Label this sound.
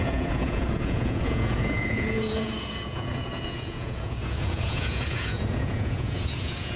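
freight train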